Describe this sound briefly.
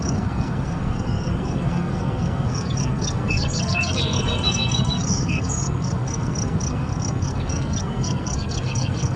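Outdoor field ambience: an insect chirping continuously in a fast, even pulse, with bird calls several times, over a steady low hum.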